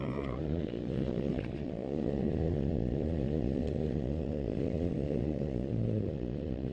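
Wind buffeting an action camera's microphone: a steady, low rumbling noise.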